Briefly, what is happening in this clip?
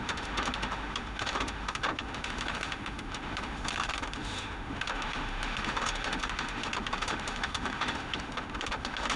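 Rain striking a car's windscreen and roof, heard from inside the car over a steady hiss.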